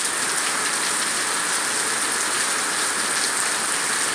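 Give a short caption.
Steady rain falling on stone paving and the street, a continuous even hiss of drops.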